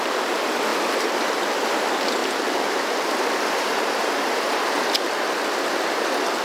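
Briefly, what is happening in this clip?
Whitewater river rapids rushing over boulders at close range, a loud, steady rush of water.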